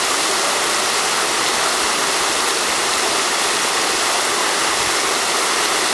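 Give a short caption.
Fountain jets spraying up and splashing back into a pool: a steady hiss of falling water.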